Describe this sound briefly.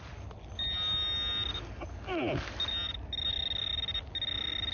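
A metal detector's high, steady alert tone sounding in several on-and-off stretches, signalling metal targets in the hole being dug.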